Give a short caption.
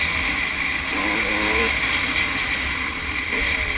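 Dirt bike engine running at speed, its pitch rising and falling repeatedly with throttle and gear changes, over a low rumble of wind on the microphone.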